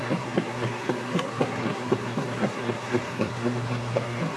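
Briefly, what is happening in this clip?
KitchenAid direct-drive top-load washing machine agitating a wash load.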